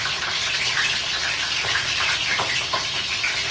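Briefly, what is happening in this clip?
Food frying in oil in a wok.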